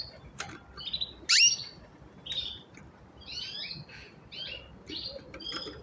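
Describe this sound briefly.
Canaries chirping: a steady run of short, high calls.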